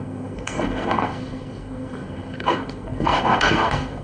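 Cables and connectors being handled and plugged in on a workbench, likely the VESC6 speed controller's leads going in: a sharp click under a second in, then scattered light clicks and rustling, busiest near the end.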